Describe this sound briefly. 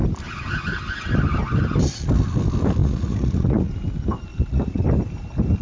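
Wind buffeting the microphone in strong, irregular gusts, with scattered knocks from the boat.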